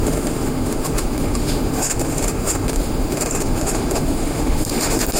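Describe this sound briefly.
Hongdian N8 fountain pen's stiff, fine Chinese steel nib scratching across lined notebook paper in quick cursive writing: a faint, uneven run of short scratchy strokes. The nib is writing scratchy and a bit dry, which the writer puts down to the pen running out of ink.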